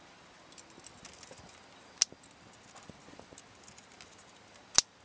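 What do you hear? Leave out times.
Scattered metallic clicks, clinks and small rattles of hand tools and a motorcycle exhaust being worked on: the muffler support stay of a Harley-Davidson Sportster 883 being unbolted and the muffler pulled free. A few sharp knocks stand out.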